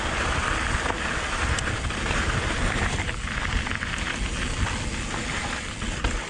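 Mountain bike tyres rolling fast over loose, slippery gravel: a steady crunching hiss with scattered clicks, and wind rumbling on the microphone.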